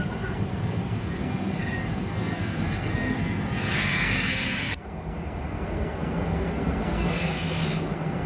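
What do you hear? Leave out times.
Trenord double-deck electric commuter train pulling into a station and rolling slowly past the platform. Its wheels squeal in high tones that come and go several times over a steady low rumble and hum.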